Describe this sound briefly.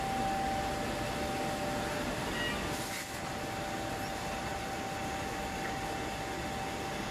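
A COMEXI FJ 2108 CNC eight-colour central-impression flexo printing press running in production.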